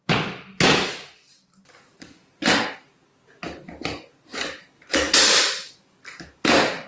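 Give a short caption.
Hard plastic clacks and slides as an 18 V lithium battery pack is worked onto and off a slide-on battery adapter fitted to a converted jigsaw. About ten sharp clacks come at uneven spacing.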